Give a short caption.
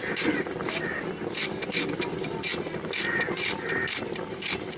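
Knife cutting and peeling dry onion and garlic skins.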